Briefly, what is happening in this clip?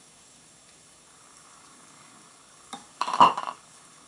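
Hydrogen gas bubbling off calcium metal in water, popping as a lighter flame ignites it: scattered sharp pops and small bangs.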